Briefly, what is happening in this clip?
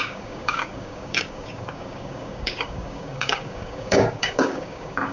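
Metal ladle knocking and scraping in a metal pot of thick kidney bean curry. Scattered taps come first.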